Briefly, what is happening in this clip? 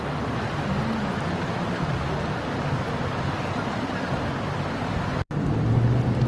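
Fire engine's diesel engine idling steadily close by, a loud, even hum.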